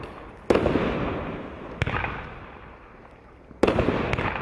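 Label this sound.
firework cake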